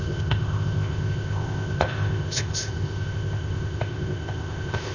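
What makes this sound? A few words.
hum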